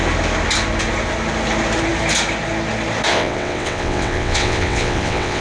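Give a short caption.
Hail falling with rain.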